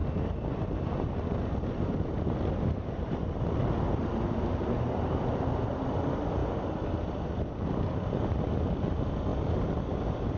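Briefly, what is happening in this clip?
Loud, steady wind rush on the microphone of a motorcycle being ridden at road speed, with the bike's engine running underneath it.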